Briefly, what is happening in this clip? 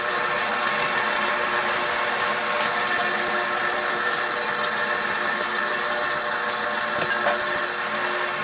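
KitchenAid Professional 6000 HD stand mixer running on a low setting and driving a meat grinder attachment as chicken breast is ground: a steady motor and gear whine.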